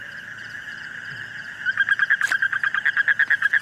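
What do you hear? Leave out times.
A chorus of frogs calling steadily.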